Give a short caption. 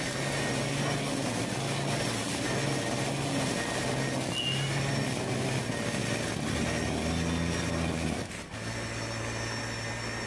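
Electric motor of a homemade grass cutter built from a 680-watt angle grinder, running steadily while it cuts weeds.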